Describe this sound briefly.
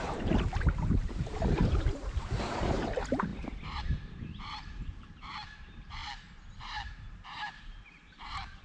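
Water and wind noise from paddling an inflatable packraft.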